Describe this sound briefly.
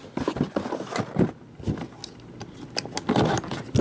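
Plastic shrink wrap and packaging being torn off a sealed trading-card box and crinkled, in irregular bursts with short pauses.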